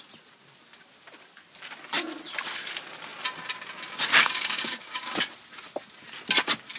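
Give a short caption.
Young puppies squirming on blankets: irregular rustling, knocks and scuffs, with a few short faint squeaks from the pups.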